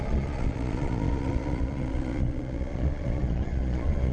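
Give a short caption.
Yamaha DragStar Classic's air-cooled V-twin engine running under way, its note climbing and easing off several times as the rider works the throttle. Heavy wind rumble on the action camera's microphone runs under it.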